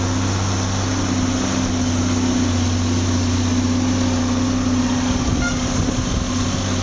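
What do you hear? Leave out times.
A vehicle's engine running with a steady low hum under road and wind noise, heard from inside the moving vehicle.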